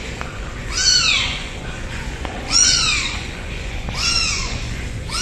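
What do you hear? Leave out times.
Young kittens mewing.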